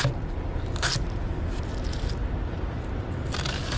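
Chef's knife dicing a white onion, each stroke crunching through and knocking on a plastic cutting board, a few slow cuts about a second apart, over a steady low rumble.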